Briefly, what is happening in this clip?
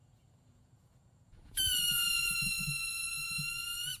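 Balloon-powered toy helicopters whistling loudly as the air rushes out of the balloon and drives the propeller up.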